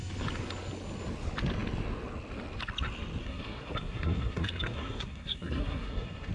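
Mountain bike rolling fast down a gravel trail: wind buffeting the microphone and tyres running over loose dirt and stones, with scattered sharp clicks and rattles from the bike.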